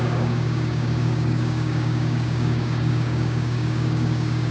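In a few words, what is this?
hum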